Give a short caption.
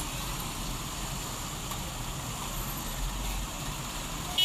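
Steady city street traffic rumble.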